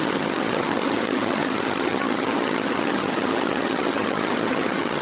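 Fast-flowing floodwater rushing steadily through a desert wash, a constant even roar.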